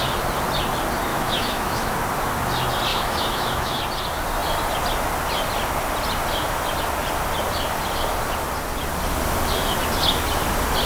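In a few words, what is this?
birds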